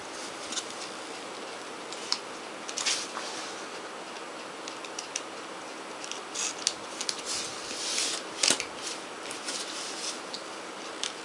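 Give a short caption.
Fingernails picking and scratching at clear packing tape on a cardboard box.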